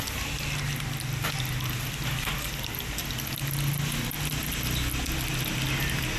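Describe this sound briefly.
A cat lapping and chewing chicken in broth from a plate: a run of small wet clicks over a steady low rumble.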